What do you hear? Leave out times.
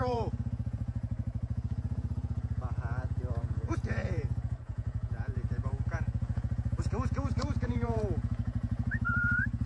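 Motorcycle engine running steadily at low speed.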